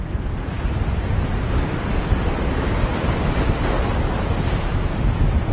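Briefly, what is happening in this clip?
Surf washing onto the shore with wind buffeting the microphone in a heavy low rumble.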